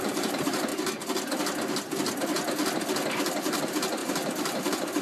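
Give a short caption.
Hai Lan automatic incense-stick making machine running at speed: a fast, steady mechanical clatter of rapid, evenly repeating clicks as it feeds bamboo sticks through and presses incense paste around them.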